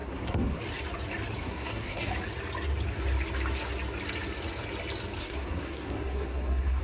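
Water running and splashing in a stainless-steel kitchen sink around a saucepan of pasta, with one sharp knock about half a second in.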